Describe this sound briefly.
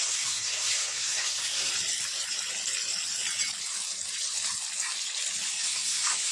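Sliced onions sautéing in hot oil in a frying pan. A few sharp crackles come first.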